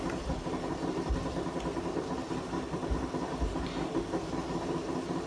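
Hooded hair steamer running with a faint steady hum.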